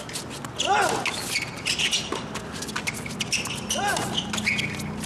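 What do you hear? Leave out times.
Tennis rally on a hard court.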